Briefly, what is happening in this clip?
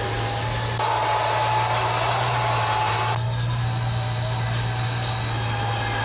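Radio-controlled model M1 Abrams tank running through snow.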